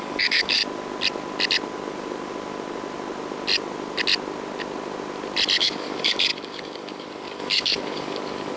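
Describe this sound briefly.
Sand martins inside a nest tunnel making short, sharp scratchy sounds in quick clusters of two to five, repeated irregularly, over a faint steady hum.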